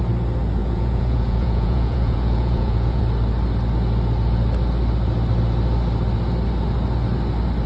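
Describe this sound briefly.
Cessna 172's piston engine and propeller droning steadily, heard from inside the cockpit with wind noise, on final approach to land.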